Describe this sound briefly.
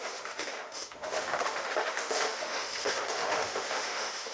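Cardboard jigsaw puzzle pieces clattering and sliding on a wooden table as a finished puzzle is broken up and swept into a loose pile, many small clicks at once.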